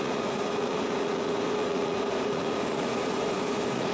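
Steady background hum and hiss with one constant mid-pitched tone running unchanged, heard in a pause between recited verses.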